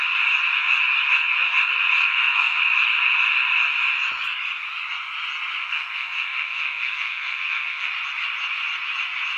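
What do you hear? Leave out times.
A chorus of frogs calling continuously as a dense, steady din.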